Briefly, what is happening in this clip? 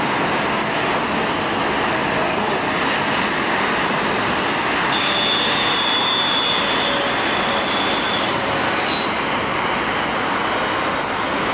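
Boeing 787's twin turbofan engines at takeoff thrust as it climbs out, a loud, steady jet noise that does not let up.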